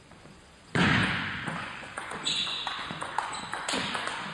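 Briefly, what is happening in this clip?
Table tennis rally.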